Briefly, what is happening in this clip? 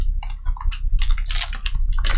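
Trading-card pack wrappers being torn open and crinkled, in a run of irregular crackling bursts.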